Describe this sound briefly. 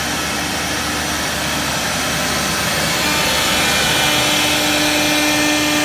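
CNC router with three 4.5 kW, 18,000 rpm spindle motors running and cutting grooves into a panel: a loud steady machining noise with a high steady whine.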